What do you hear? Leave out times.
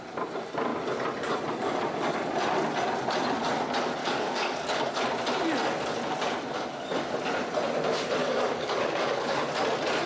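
Metal-cutting bandsaw rolled on its wheels across a concrete shop floor.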